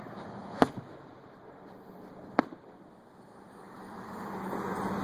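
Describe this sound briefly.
Aerial firework shells bursting in a series of sharp bangs.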